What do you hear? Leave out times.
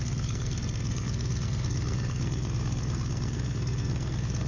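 Boeing Stearman biplane's radial engine and propeller running steadily: a constant low drone with a dense rushing noise over it.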